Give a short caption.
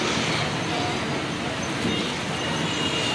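Steady noisy din of a busy street-food area.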